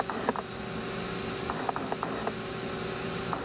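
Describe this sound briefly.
A 2012 Haas VF-2 CNC vertical mill running behind its closed enclosure.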